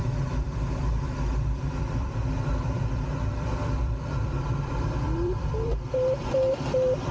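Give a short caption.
Steady rush of airflow in a glider cockpit, with a variometer's low continuous tone.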